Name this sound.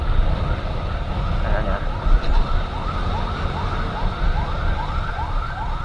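siren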